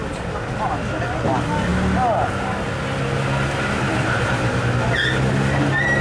Changshou St., Sanchong Dist., New Taipei City - Walking in the traditional market
Walking in the traditional market
Sony Hi-MD MZ-RH1 +Sony ECM-MS907